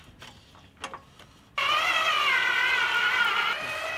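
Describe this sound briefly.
A few sharp clicks from a steel floor jack being set and pumped on a tracked Trailer Valet electric dolly.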